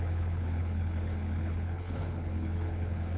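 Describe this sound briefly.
Mini excavator's diesel engine running steadily as the boom and bucket work.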